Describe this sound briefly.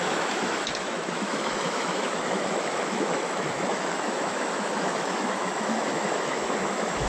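Creek water running steadily, an even rushing hiss, with a few faint low thumps.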